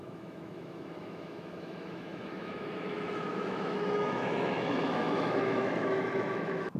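NOHAB diesel locomotive with an EMD two-stroke engine running light past, its engine drone with a steady whine growing louder as it approaches. The sound cuts off suddenly about six and a half seconds in, leaving a quieter rumble.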